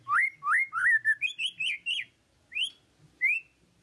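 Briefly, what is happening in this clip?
White-rumped shama singing: fast volleys of short, sharply down-slurred whistled notes, repeated again and again.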